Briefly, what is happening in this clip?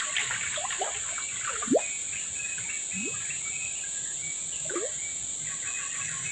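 Outdoor ambience.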